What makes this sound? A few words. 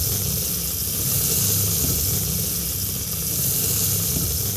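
frying food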